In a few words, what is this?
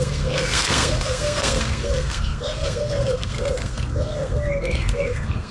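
pigeon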